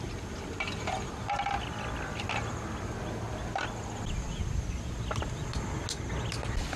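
Eggs being set one by one into a thin metal pan, a string of sharp clinks and knocks. The loudest, about one and a half seconds in, leaves the pan ringing briefly.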